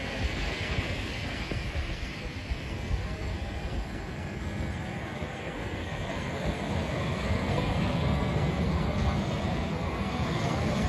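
Ocean surf washing onto a beach, with wind rumbling on the microphone: a steady rushing that fades in at the start and swells slightly later on.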